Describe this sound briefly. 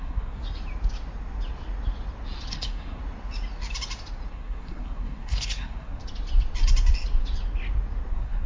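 Birds chirping and calling, many short high notes throughout.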